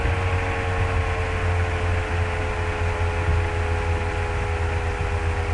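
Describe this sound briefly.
Steady electrical hum and hiss with no speech: a low mains-type hum under several faint, steady whining tones, unchanging throughout.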